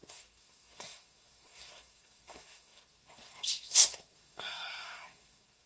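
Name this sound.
swallowing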